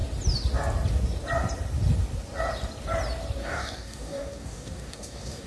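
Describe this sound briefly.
Tabby cat chewing and lapping wet cat food from a plastic dish right at the microphone.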